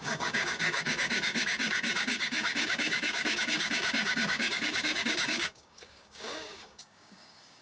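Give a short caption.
Hand file rasping the sawn edges of a thin plywood cover in quick, even back-and-forth strokes, smoothing the rough-cut shape.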